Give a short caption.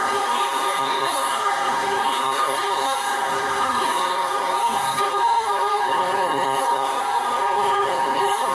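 CNC mill cutting a clear plastic chess piece under flood coolant.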